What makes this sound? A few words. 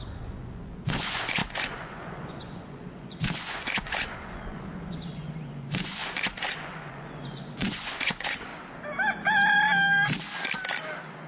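rifle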